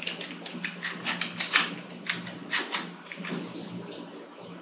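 Typing on a computer keyboard: a quick, irregular run of faint key clicks that stops about three and a half seconds in, over a low steady hum.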